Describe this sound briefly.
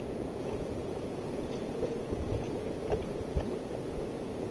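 Rushing river water swishing against the side of an inflatable raft.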